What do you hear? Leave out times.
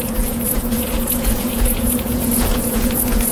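Soft scratching and trickling of sand as a web-footed gecko digs its burrow with its feet, over a steady low hum.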